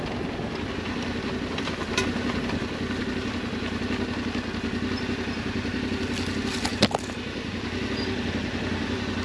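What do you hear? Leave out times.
Adventure motorcycle engine running under way on a dirt track, its pitch shifting up and down with the throttle.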